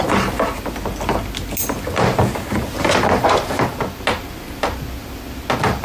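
Small clicks, taps and rustling of network cables and plug connectors being handled on a tabletop as a test cord is plugged onto a cable end; scattered irregular clicks, the loudest about two seconds in.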